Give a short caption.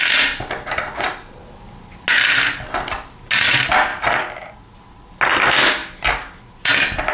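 Irregular metallic clinks and scrapes as an old rigging pocket knife is taken apart with a screwdriver, steel parts prying loose, with longer scraping stretches and parts clinking into a metal tray.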